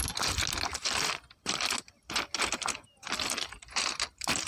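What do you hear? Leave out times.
Irregular crunching and clicking of loose ballast stones, as feet shift on the gravel beside the rail.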